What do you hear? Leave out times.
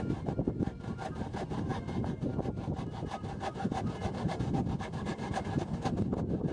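Hand saw cutting with quick, steady back-and-forth strokes into the old boards at a roof eave.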